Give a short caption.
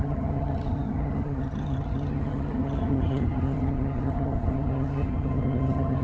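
A domestic cat purring with a steady low rumble.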